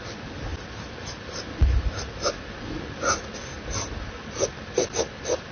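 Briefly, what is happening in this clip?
Graphite pencil sketching on sketchbook paper.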